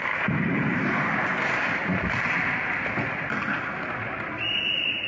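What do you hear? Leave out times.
Ice hockey play: skates scraping the ice and sticks and puck clacking several times, over a steady hiss.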